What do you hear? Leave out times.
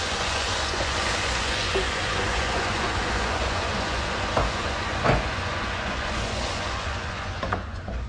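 Rice sizzling loudly after being tipped into a hot pot of browned vermicelli, while it is stirred with a wooden spoon.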